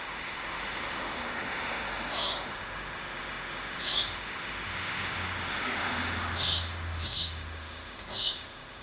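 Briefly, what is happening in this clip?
A bird chirping.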